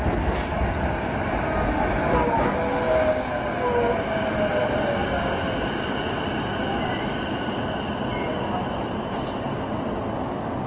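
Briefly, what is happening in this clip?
Running sound of a JR East E233 series 5000-subseries electric train: a steady rumble of wheels on rail with scattered rail-joint clicks.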